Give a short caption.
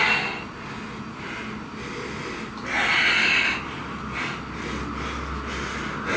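A man's forceful exhalations as he strains through a set of dumbbell curls.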